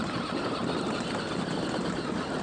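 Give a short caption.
Electric kids' ride-on toy truck driving under remote control.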